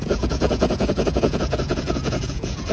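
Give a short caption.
Clutch-pencil lead scratching on paper in quick hatching strokes.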